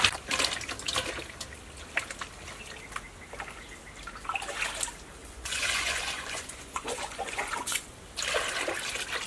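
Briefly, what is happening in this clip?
Hands swishing and squeezing raw pork intestines in a metal basin of water to clean them: irregular splashing and trickling that comes and goes, with a few sharp knocks.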